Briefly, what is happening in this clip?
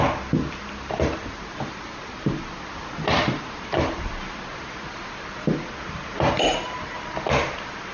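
Quick, irregular knocks of quadruple-weighted plastic chess pieces set down on the board, mixed with hands hitting the buttons of a chess clock, at the pace of a bullet game.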